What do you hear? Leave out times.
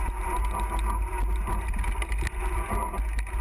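Wind buffeting the microphone of a bike-mounted action camera, over the rattle and bumps of a mountain bike running down a rough dirt trail.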